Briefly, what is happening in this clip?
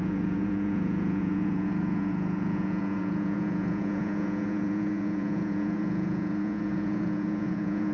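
Quicksilver ultralight aircraft's engine running steadily at a nearly constant speed, a loud, even pitched hum with no revving up or down.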